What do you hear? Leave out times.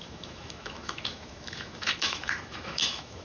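Close-up chewing and biting while eating barbecued ribs off the bone.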